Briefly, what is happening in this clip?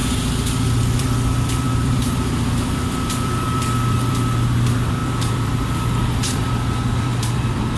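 Steady low mechanical hum with a faint high whine running under it, the kind of drone an idling engine or street-side machinery makes, with short footstep ticks at a walking pace.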